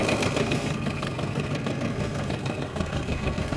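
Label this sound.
outboard motor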